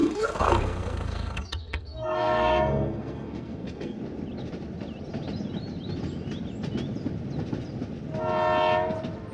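Train running with a steady clickety-clack rattle, and two long horn blasts, one about two seconds in and one near the end.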